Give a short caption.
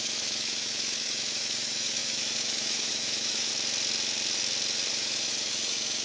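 Tecumseh HS40 4 hp single-cylinder engine on a snowblower running steadily.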